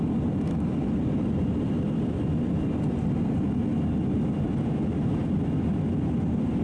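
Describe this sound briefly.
Steady low cabin drone inside an Airbus A320-232 in flight: its IAE V2500 turbofan engines and the airflow along the fuselage, heard from a window seat.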